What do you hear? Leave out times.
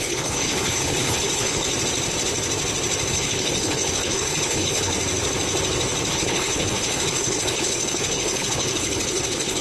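Helicopter running: a rapid, steady rotor chop with thin, steady high-pitched whines above it.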